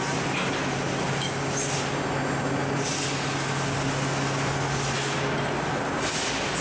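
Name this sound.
press brake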